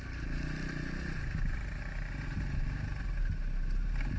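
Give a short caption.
Enduro dirt bike engine heard close up from the rider's own bike while riding a rough forest trail, its level rising and falling with the throttle.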